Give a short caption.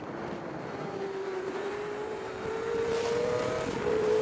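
Sport bike's engine heard from onboard at speed.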